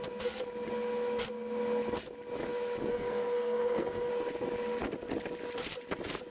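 A steady machine hum with a fixed pitch runs throughout, while small steel parts clamped in a bench vice are handled, giving scattered metallic clicks and knocks. The sharpest knock comes near the end.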